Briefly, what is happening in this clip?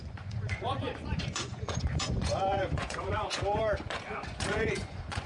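Dek hockey play: sticks clacking on a plastic ball and on the tiled court.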